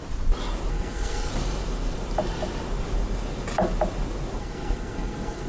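Metal kebab skewers being set down and shifted on a wooden board: two light knocks, then a sharp clink about three and a half seconds in and a smaller one just after, over a faint hiss.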